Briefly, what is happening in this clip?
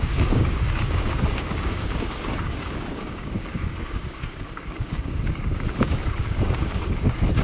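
Recumbent bicycle's tyres rolling over a gravel road, with a steady crunch and many small clicks of loose stones, and wind buffeting the microphone.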